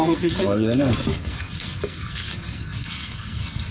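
A voice briefly in the first second, then faint rustling and small clicks of hands working a hook and monofilament fishing line through a small tuna used as bait.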